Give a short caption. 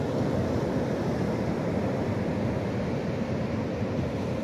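Surf breaking on a sandy beach, heard as a steady rushing noise mixed with wind on the microphone.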